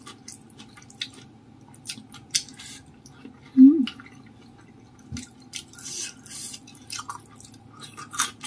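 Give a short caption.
Close-miked wet chewing and lip smacks of someone eating steamed pomfret and rice with her fingers. Many small clicks throughout.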